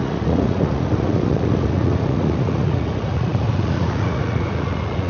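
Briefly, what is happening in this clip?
Riding a motorbike at speed: steady wind rush on a chest-mounted microphone over the bike's steady engine hum and the traffic around it.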